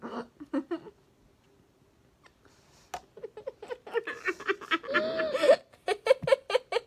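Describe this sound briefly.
Two girls giggling with their mouths full of water, trying not to laugh, in quick pulsed bursts.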